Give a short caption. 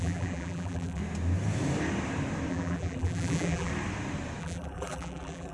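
Ford F-350's 5.4-litre V8 idling after a cold start.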